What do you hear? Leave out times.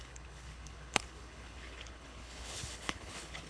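Footsteps crunching and rustling through dry fallen leaves and twigs.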